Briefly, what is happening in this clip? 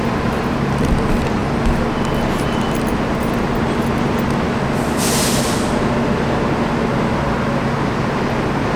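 New York City Subway trains running on elevated track some way off: a steady rumble with a low hum.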